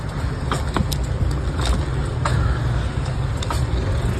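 Low, buffeting rumble of wind on the phone microphone, with several light clicks scattered through it.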